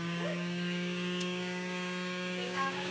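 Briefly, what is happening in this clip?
Electric centrifugal juicer motor running at a steady high speed.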